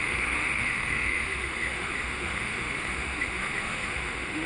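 Steady wind noise rushing over a GoPro's microphone in paragliding flight, an even hiss with a low rumble beneath it.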